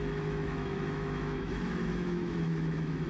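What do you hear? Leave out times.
Race car engine under load, heard from inside the cockpit.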